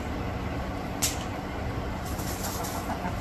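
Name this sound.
rooster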